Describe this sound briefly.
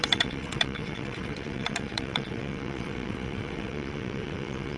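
Excavator diesel engine idling steadily.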